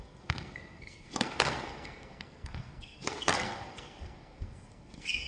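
Squash rally on a glass court: the ball is struck and hits the walls in sharp knocks, roughly one to two a second and irregularly spaced. Brief high squeaks come from the players' shoes on the court floor between the shots.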